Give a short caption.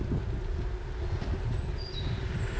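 Wind rumble on the microphone and bicycle tyre noise on a wet road.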